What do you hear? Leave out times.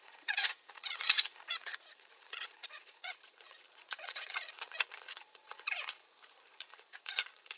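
Metal hand tools such as pliers, wrenches and screwdrivers being slipped into the elastic loops and pockets of a canvas tool roll.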